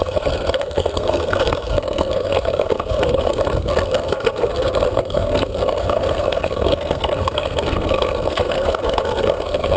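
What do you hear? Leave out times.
Steady rushing, rumbling ride noise from a bike-mounted camera travelling over a rough dirt track, with wind on the microphone.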